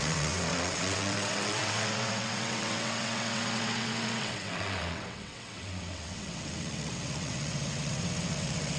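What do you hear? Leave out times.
Turbocharged 6-litre V8 of a 2500 pickup running on a chassis dyno.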